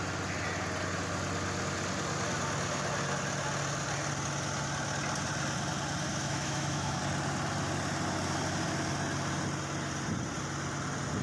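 Engine of a steel-drum road roller running steadily with a low, even hum.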